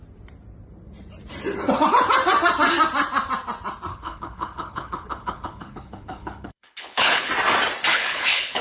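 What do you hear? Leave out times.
A person laughing hard in two long bouts.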